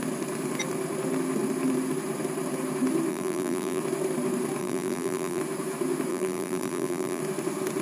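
Stand mixer motor running steadily, its flat beater creaming butter and sugar in a stainless steel bowl as an egg yolk is beaten in.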